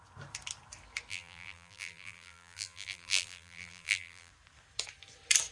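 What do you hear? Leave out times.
A quiet room with scattered faint clicks and small knocks.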